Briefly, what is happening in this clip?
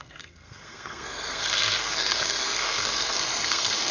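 Hot chocolate poured into a mug.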